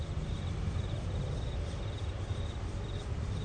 Insect sounds, Traffic Sound, MRT trains through, Bicycle sound, In the next MRT track
Zoom H2n MS+XY +Spatial Audio